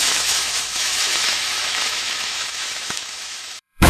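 A sizzling hiss, loudest at first and slowly fading, cut off abruptly just before the end.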